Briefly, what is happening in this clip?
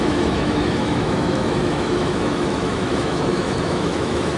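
Plastic grinder and conveyor line running with a steady noise and a low hum, as shredded plastic flakes pour onto a pile.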